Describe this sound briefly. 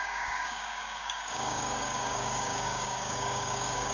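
Benchtop milling machine running.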